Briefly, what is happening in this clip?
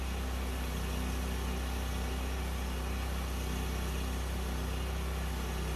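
Engine of a Big Red XP portable bandsaw mill running at a steady speed while its band blade saws lengthwise through an oak log.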